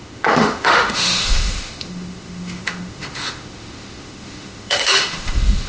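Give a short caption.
Clicks and knocks of a small clear plastic packer piece being worked loose from hardened two-part wood filler on a wooden curtain pole.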